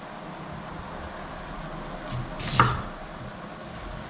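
A chef's knife cutting through food onto a wooden cutting board: one short cut about three-quarters of the way in, otherwise the quiet of a small room.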